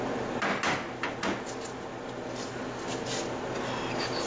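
A few sharp knocks and clatters of handling on a workbench, clustered about a second in, with fainter clicks later, over a steady low electrical hum.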